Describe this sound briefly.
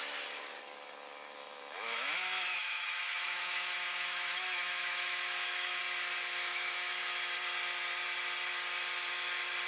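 Woodland Mills portable band sawmill running, its engine driving the band blade through a log.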